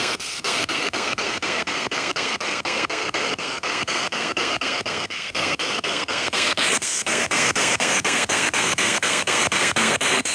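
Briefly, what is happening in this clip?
P-SB7 spirit box sweeping through radio frequencies, played through a small portable speaker.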